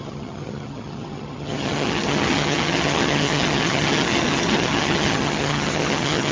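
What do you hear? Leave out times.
Rushing creek water, a steady hiss of water tumbling over rocks.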